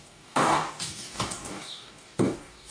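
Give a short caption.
Meat cleaver chopping fish on a thick wooden chopping block.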